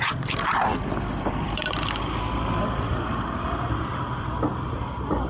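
A wooden pestle pounding in a som tum mortar: quick knocks, about four a second, that stop after a second and a half, leaving a steady background hum with one brief click.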